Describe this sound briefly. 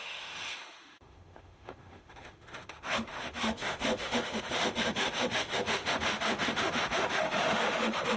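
Sawing through a thick timber beam.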